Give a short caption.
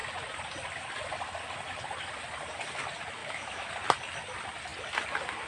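A shallow creek flowing over stones, a steady trickling rush of water.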